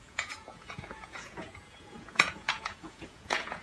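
A handful of sharp plastic clicks and clacks as a power cord's plug is handled and knocks against a tile floor, the loudest a little past halfway.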